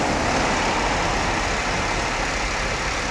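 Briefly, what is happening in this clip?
Fire trucks running at idle: a steady, heavy engine hum.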